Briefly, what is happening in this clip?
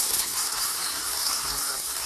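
Motorized microneedling pen buzzing steadily and faintly as it is worked over the skin under the jawline.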